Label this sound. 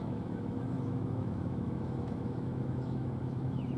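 warning siren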